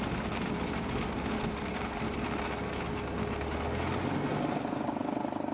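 Cessna 172's piston engine running at low power, heard inside the cockpit as the plane rolls over a grass airstrip, with rumble and rushing noise. The engine note changes about four seconds in.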